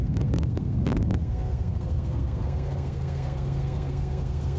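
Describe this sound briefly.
Helicopter in flight heard from on board: a steady engine and rotor noise with a low hum.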